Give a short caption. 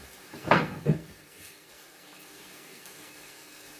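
Kitchen wall cupboard being opened and rummaged in: a few knocks and bangs from its door and contents.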